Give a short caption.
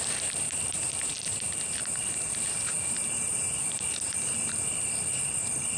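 Steady, high-pitched chorus of crickets chirring.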